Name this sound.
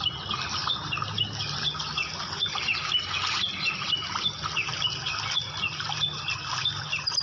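birds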